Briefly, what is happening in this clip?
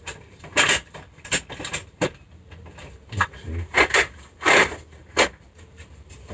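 Small boxes of parts being rummaged through by hand: a string of irregular sharp clicks and clatters as the pieces are handled and moved about.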